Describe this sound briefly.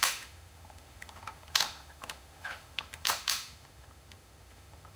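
Hard plastic clicking and clattering as a toy excavator truck is handled and its arm moved.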